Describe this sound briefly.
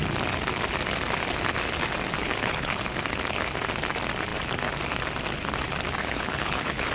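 Heavy rain hissing steadily on the road and surroundings.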